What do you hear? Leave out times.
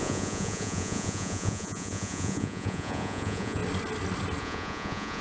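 Water pouring and splashing into an ultrasonic tank over the steady hum of a liquid circulation pump. A thin high whine runs along with it.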